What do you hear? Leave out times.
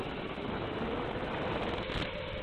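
An FPV aircraft's electric motor whines steadily through heavy noise, as heard over the video link's onboard audio.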